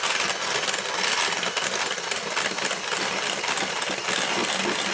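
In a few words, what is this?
hand mixer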